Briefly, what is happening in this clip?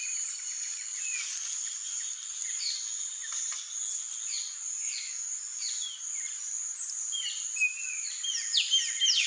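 Natural ambience.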